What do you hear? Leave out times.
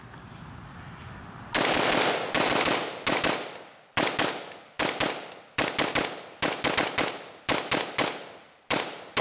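DPMS Panther Arms Anvil AK-47-pattern rifle in 7.62×39mm firing.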